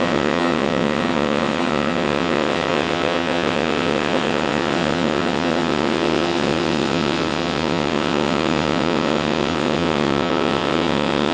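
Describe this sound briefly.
Airbus A320neo jet engines running at idle: a steady whine with several held tones over an even rushing noise.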